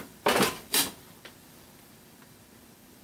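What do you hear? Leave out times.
Clicks and knocks from a power plug and cord being handled and pushed into a socket.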